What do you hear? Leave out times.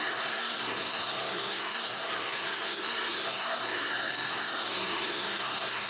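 Interskol 750 W corded drill running with no load through a dimmer-module speed controller. Its motor whine slowly rises and falls in pitch several times as the controller's knob is turned, changing the drill's speed.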